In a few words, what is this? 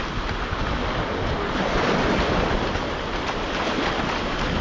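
sea waves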